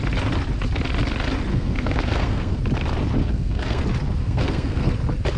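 Wind buffeting the helmet-mounted camera's microphone as a hardtail mountain bike rolls fast over a paved slab path, with steady tyre rumble and irregular knocks and rattles from the bike over the slab joints.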